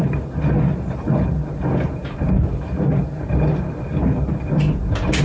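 Siemens front-loading washing machine in its wash cycle: the drum turning, with heavy work clothes and soapy water sloshing and thudding in a low, regular rhythm about twice a second.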